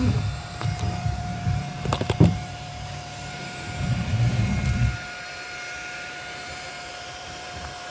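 Steady whirring hiss and hum of a laser engraver's fan, with low rumbling until about five seconds in and a quick cluster of sharp clicks about two seconds in. A short steady whine stops just after the start.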